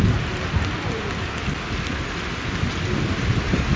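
Wind buffeting the microphone outdoors: a steady rushing hiss over an uneven low rumble, loudest in the first half-second.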